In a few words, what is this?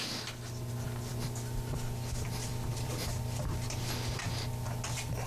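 metal clanking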